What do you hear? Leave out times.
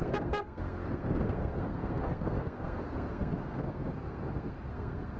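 Motorcycle riding through traffic: a steady loud rush of wind and road noise over the engine on a handlebar-mounted microphone.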